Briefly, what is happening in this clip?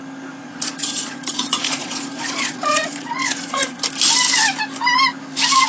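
Many short, high meow-like calls that rise and fall in pitch, repeated over and over, with bursts of hiss between them and a steady low hum underneath.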